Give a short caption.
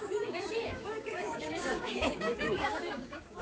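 Chatter of several voices talking over one another.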